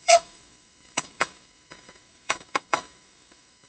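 Pen or stylus tapping on the glass of an interactive touchscreen board during handwriting: six short taps, the first the loudest, the rest in two quick groups.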